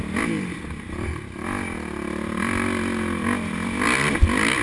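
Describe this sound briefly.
Motocross bike engine being raced around a dirt track, revving up and easing off again and again so its pitch keeps rising and falling through the gears, with clatter and knocks from the bike over the bumps, heard from a camera mounted on the bike.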